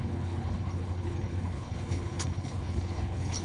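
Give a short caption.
Steady low mechanical hum, engine-like, at a constant level.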